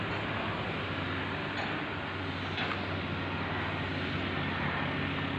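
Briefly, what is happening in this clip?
Komatsu PC200 hydraulic excavator's diesel engine running steadily under load as it digs and swings.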